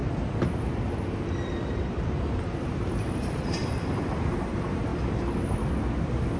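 Steady low rumble of downtown street traffic, with a faint steady hum and a few light clicks.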